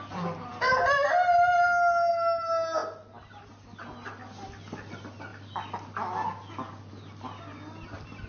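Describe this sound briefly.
Chickens clucking.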